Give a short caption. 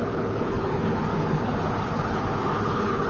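A vehicle's engine running steadily at an even pace while travelling.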